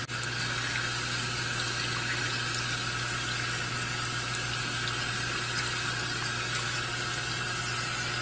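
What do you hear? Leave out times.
Giantex portable washing machine filling its tub with water through the inlet hose.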